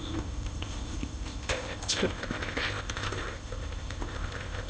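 A person chewing a mouthful of hamburger with lettuce and tomato: a run of small wet mouth clicks, with a louder crunch about two seconds in.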